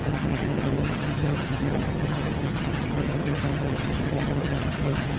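A goods train's covered wagons rolling past close by: a steady, loud rumble of wheels on rails, with a constant rapid clatter of wheels over rail joints.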